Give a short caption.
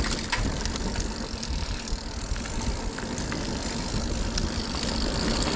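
Scott Ransom 910 mountain bike descending a dirt trail, heard from a GoPro riding on it: a constant rush of wind on the microphone, tyres rolling over the ground, and many small rattles and clicks from the bike over bumps.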